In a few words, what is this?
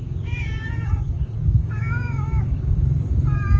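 cat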